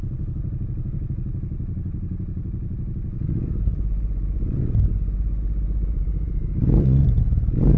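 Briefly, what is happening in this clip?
2017 Triumph Street Twin's 900 cc parallel-twin engine starting, settling into a steady idle, and revved in a series of short throttle blips.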